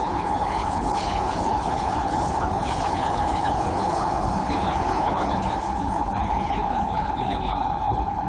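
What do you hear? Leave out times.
Singapore MRT C751B train heard from inside the car while running between stations: a steady rail rumble and hiss with a constant whine, and the air conditioning running.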